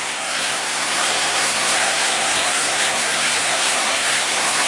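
Steady rush of flowing river water, foam streaking its surface.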